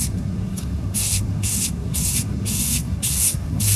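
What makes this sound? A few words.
spray can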